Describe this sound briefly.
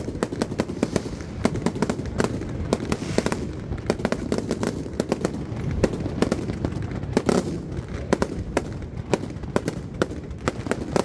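Fireworks display.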